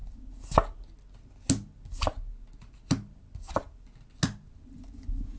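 Tarot cards being handled over a wooden table: six sharp card clicks, spaced about half a second to a second apart.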